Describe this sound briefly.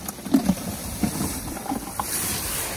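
African elephants feeding.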